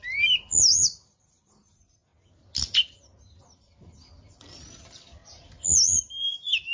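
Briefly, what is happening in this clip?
Hill blue flycatcher (tledekan gunung) singing: short phrases of high, clear whistled notes, some running quickly down the scale, separated by brief pauses.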